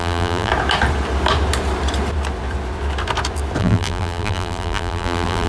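Scattered small, sharp clicks and taps as a screwdriver works on the screws of a handheld multimeter's plastic case and the case is handled. Under them runs a steady low hum.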